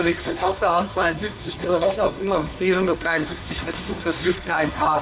moedlareuth - deutsch-deutsches museum
Produktion: Deutschlandradio Kultur/Norddeutscher Rundfunk 2009